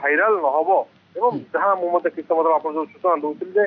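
A man reporting in Odia over a telephone line, the voice thin and cut off at the top like a phone call; speech only.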